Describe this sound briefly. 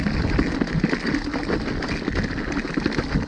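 Mountain bike rolling down a rocky, gravelly trail: knobby tyres crunching over loose stones, with a dense run of small clicks and rattles from the bike.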